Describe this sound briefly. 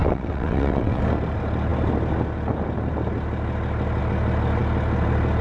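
Truck engine running steadily.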